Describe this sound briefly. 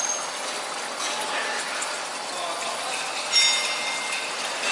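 Steel wire being handled and fed into a chain link fence machine's mold: light metallic clinking and ringing of the wires over steady workshop noise.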